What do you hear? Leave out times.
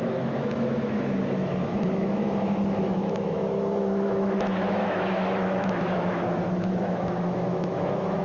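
Engines of several small saloon race cars running together in a steady drone as they lap the track, swelling a few times as cars pass.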